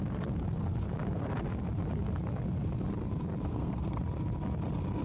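Motorbike engine running steadily on the move, with wind noise on the microphone.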